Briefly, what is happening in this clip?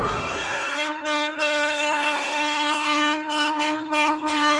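A train running across a steel truss bridge makes a loud, steady rumble.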